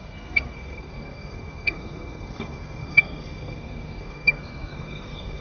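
Radio-tracking receiver beeping: five short, identical pips at one steady pitch, evenly spaced about every 1.3 seconds, over a faint steady hiss. Each pip is a pulse from a radio transmitter tag being picked up.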